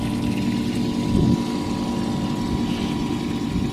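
Electric bilge pump running with a steady hum, pumping water out of a swamped skiff.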